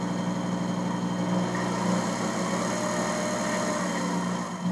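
Shop-built micro milling machine running: a surplus variable-speed DC motor turns a Taig headstock spindle through pulleys with a steady hum of several tones. It runs evenly, which the builder calls flawless.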